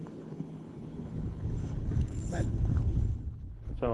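Wind buffeting the camera microphone, growing stronger about a second in, over a steady low hum.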